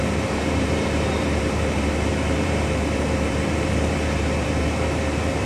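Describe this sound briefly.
A ship's engines and machinery running with a steady, loud low drone and a constant hum layered over it.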